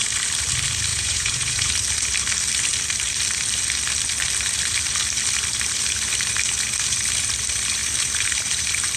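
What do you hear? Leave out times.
A pond fountain's jet of water splattering onto the pond surface, a steady hiss of spray.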